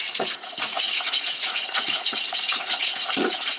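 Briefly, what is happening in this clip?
Garlic cloves being crushed with a hand-held stone on a flat stone grinding slab (silauto): irregular knocks and scrapes of stone on stone.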